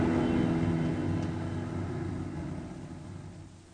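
The final strummed acoustic guitar chord rings out and slowly fades away, dying out just before the end.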